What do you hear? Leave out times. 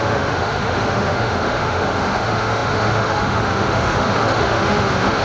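Engines of an asphalt distributor truck and a tractor towing a paving-fabric laying rig, running steadily at low speed.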